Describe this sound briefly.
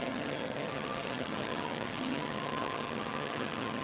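Steady din of a Shinkansen platform: a stationary Shinkansen train standing with its doors open, its equipment running in an even noise, under the bustle of passengers walking past and boarding.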